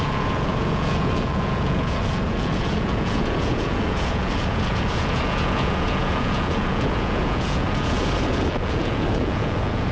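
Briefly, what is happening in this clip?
Motorcycle on the move with heavy wind noise on the microphone.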